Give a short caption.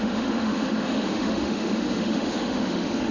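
Cars of a CSX mixed freight train rolling past close by: a loud, steady noise of steel wheels on the rails.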